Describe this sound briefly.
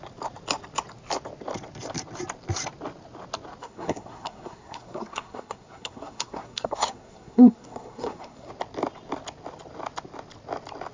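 Close-up chewing and biting as a person eats chicken curry and rice by hand: a dense, irregular run of wet mouth clicks and smacks.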